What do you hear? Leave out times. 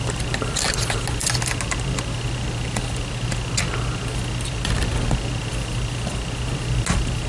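Scattered faint clicks and knocks of hard plastic LEGO dragon parts being handled as the neck piece is fitted back onto the body.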